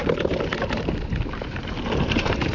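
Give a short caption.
Mountain bike riding fast down a dirt forest trail: knobby tyres rolling and skipping over dirt, roots and rocks, with the bike rattling and clattering constantly. A low rumble of wind buffets the camera microphone.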